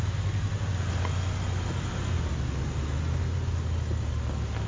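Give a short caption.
A Jeep driving off-road: engine and drivetrain rumble with tyre noise.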